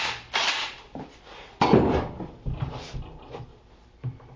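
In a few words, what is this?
cordless drill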